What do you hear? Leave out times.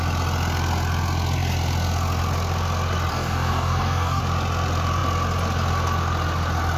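Farm tractor's diesel engine running steadily under load while it pulls a rotary tiller through the soil.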